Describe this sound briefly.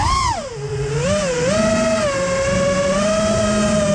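The four brushless motors and propellers of a five-inch FPV quad whine, heard from a camera mounted on the quad.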